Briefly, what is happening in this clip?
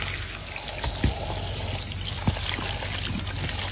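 Steady, high-pitched chirring of a cricket chorus, with water pouring, splashing and trickling over fruit in a basket at times.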